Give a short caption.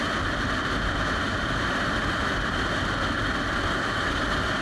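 Motorcycle cruising at steady speed: wind rushing over the bike-mounted microphone, with the drone of the 2013 Triumph Rocket 3 Touring's inline-triple engine and the tyre noise underneath.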